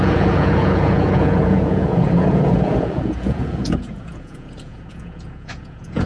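Sherp amphibious ATV's engine running steadily under power, easing off about halfway through and revving up again near the end, with a couple of sharp knocks.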